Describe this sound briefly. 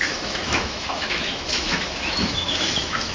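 Pigs rooting and shuffling about on a dirt pen floor: a busy run of snuffles, small clicks and hoof scuffs.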